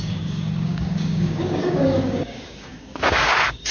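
A low voice murmuring for about two and a half seconds, then a brief loud burst of noise a little after three seconds in.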